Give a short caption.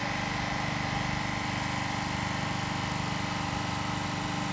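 Small engine of a hydraulic power pack running steadily to drive the hydraulic jacks under the derailed tram.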